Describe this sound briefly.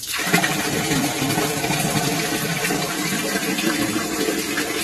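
Water running in two stretches.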